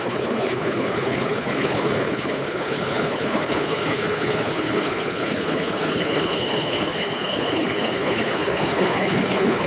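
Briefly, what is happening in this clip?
South Western Railway Class 450 Desiro electric multiple units passing close by on adjacent tracks: continuous wheel-on-rail rumble and clatter with electric traction whine.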